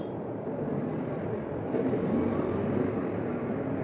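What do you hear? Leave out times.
Steady low background rumble, with a few faint short high chirps.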